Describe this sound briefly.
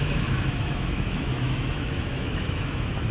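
City street traffic: motor vehicle engines running steadily.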